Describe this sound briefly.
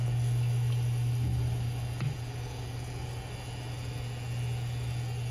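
Steady low hum of a running kitchen appliance.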